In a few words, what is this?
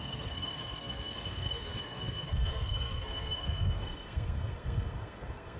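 bell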